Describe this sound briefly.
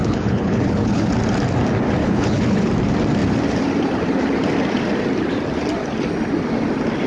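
Steady city street noise: a continuous wash of traffic with no single event standing out.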